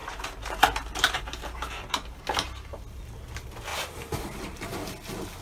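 Scattered clicks and rustles of plastic plant packaging and a cardboard delivery box being handled.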